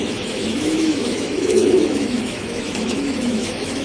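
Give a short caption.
Pigeons cooing.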